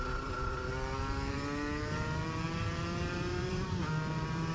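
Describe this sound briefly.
Kawasaki Ninja RR 150's single-cylinder two-stroke engine, with an oversize-bore block on the stock carburettor, under hard acceleration.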